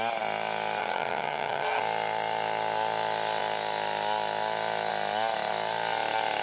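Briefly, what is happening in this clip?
Stihl two-stroke chainsaw running at high revs as it cuts into a large bayur log.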